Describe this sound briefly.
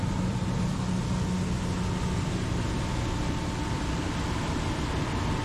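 Motorboat engine running steadily underway, a constant hum under a broad rush of noise.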